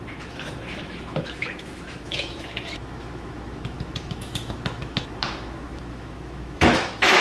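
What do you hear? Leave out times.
Kitchen handling sounds from making a protein shake: sharp knocks and clicks of plastic blender cups, lids and scoops, and loud noisy stretches of pouring.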